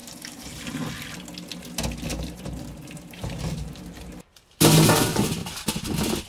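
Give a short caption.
Hot cooking water and boiled potato chunks poured from a pot into a mesh strainer in a steel sink.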